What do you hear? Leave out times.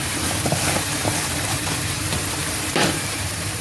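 Tomato sauce simmering in a frying pan, a steady low bubbling.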